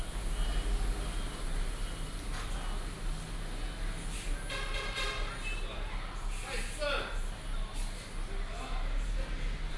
Zhonghe Rd., Zhongli Dist. - At the bus stop
At the bus stop, Station hall